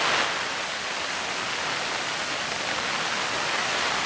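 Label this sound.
waterfall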